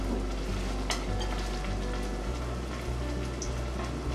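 Battered onion rings frying in hot oil in a pan: a steady sizzle with faint crackling, and one sharp click about half a second in.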